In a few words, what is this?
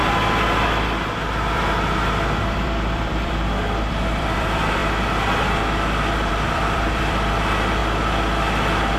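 tractor engine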